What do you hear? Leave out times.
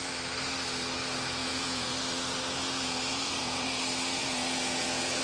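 John Deere pulling tractor's diesel engine running flat out under heavy load as it drags the weight sled.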